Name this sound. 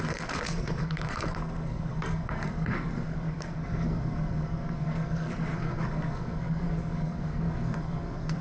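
paper wrapper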